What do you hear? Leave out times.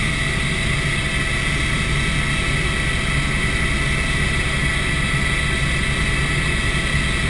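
Helicopter in flight heard from inside the cabin: a steady drone from the rotor and engine with a steady high whine over it.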